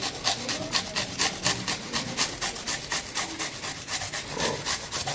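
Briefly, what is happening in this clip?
Garlic being grated on a small flat metal hand grater.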